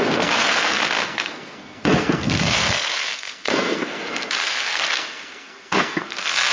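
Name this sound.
fireworks cake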